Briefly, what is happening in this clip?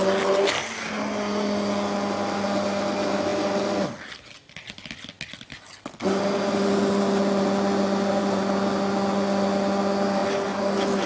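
Electric stick (immersion) blender running in a stainless steel pan of soup, puréeing it smooth.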